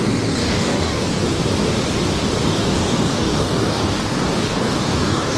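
Water of a large waterfall rushing: a loud, steady, unbroken roar.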